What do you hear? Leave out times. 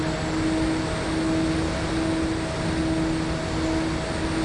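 Electric motors and propellers of an FPV model aircraft running steadily in flight.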